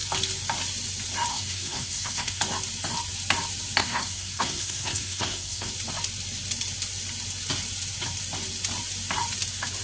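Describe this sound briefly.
Chopped onion frying in oil in a nonstick pan, with a light sizzle under the irregular scrapes and taps of a wooden spatula stirring it against the pan.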